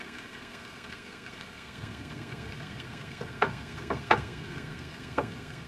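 Four light wooden knocks and taps as thin glued slats are set down and pressed onto a wooden panel, over a steady low hiss.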